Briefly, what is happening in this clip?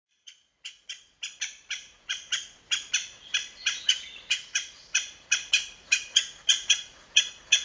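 Japanese green woodpecker nestlings begging in the nest hole while an adult feeds them.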